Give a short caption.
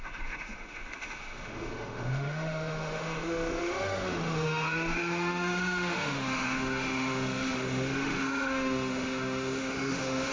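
Stand-up jet ski engine running, its pitch shifting with the throttle.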